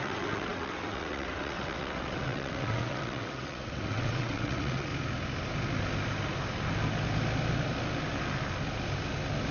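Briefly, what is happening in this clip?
Turbo-diesel 4WD engines running at low revs as the vehicles crawl through deep ruts.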